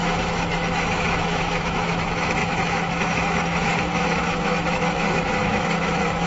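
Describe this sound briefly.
Engine idling steadily.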